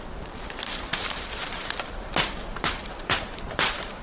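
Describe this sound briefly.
Wooden mallet knocking a wooden rod into water-reed thatch.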